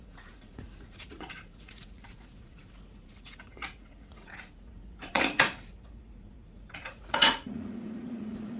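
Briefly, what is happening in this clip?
Brass pipe fittings and a steel adjustable wrench clinking and knocking on a bench vise as the fittings are screwed together and tightened, with scattered light clicks.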